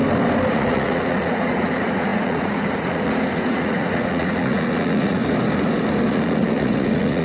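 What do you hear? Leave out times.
Go-kart engines running at racing speed: a steady, unbroken engine buzz.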